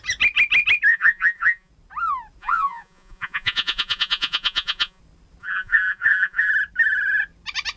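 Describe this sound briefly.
Black-throated laughingthrush (poksay) singing loud, varied whistled phrases.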